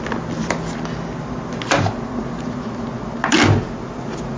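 Hard plastic clicks and a knock from a Shark Openline modular motorcycle helmet being handled: a few light clicks, a sharper click about two seconds in, and a louder clunk a little past three seconds.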